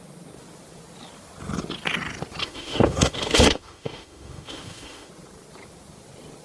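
Domestic cat purring steadily right against the microphone. Loud rubbing and bumping noises come between about two and four seconds in as its fur and head brush over the microphone.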